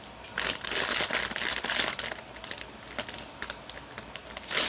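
A Doritos ketchup-flavour chip bag crinkling as it is handled, in quick clusters of crackles through the first two seconds and one louder crackle near the end.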